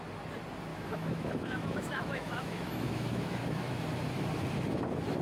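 Wind rushing over the microphone on the open top deck of a moving double-decker tour bus, over the steady low drone of the bus and street traffic, growing louder about a second in.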